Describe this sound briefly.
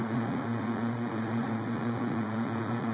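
A steady low machine hum over an even rushing noise, unchanging in level.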